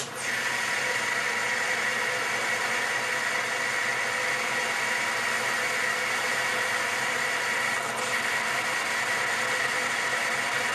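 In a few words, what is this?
lathe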